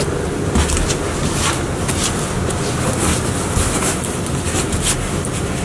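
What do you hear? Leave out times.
Frye Billy leather cowboy boots being handled and set down on a carpeted floor: scattered light rustles and taps.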